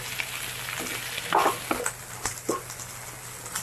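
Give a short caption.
Chopped onion and capsicum stir-frying in a non-stick pan: a light sizzle, with a ladle scraping and knocking against the pan several times at irregular moments.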